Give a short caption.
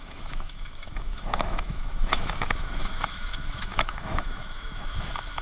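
Skis or a board sliding and scraping over hard-packed groomed snow as the rider sets off downhill, with many short scrapes and crunches over a hiss.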